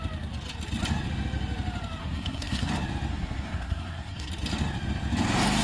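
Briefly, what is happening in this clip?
Norwood portable band sawmill's engine running.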